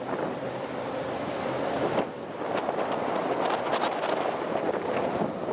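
Wind buffeting the microphone from a moving vehicle on the road, over the vehicle's running engine. The buffeting grows louder about two seconds in, with brief crackles.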